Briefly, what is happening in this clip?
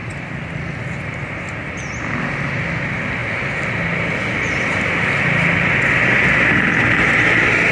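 A motor vehicle passing by.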